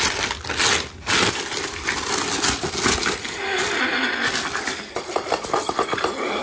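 Plastic bag crinkling as it is handled, and blocks of dry ice knocking into a metal pot as they are tipped out of the bag, with sharp knocks near the start and about 1 s in and a quick run of clicks later on.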